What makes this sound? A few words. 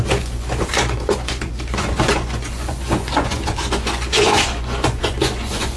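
card packaging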